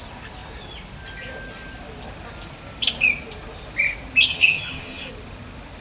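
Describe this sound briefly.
Red-whiskered bulbul singing short phrases of a few quick chirpy notes.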